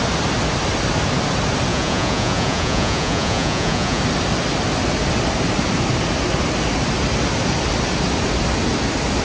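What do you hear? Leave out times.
Mountain torrent cascading through a narrow rock gorge: a steady, really loud rush of white water.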